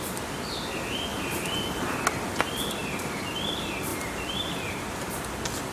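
A bird singing a string of short, wavy chirping phrases against a steady outdoor background hiss. Three sharp clicks fall in the middle and near the end.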